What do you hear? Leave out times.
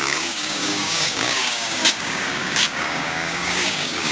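Several four-stroke motocross bikes racing on a dirt track, engines revving up and falling back over and over as they accelerate out of turns and over jumps.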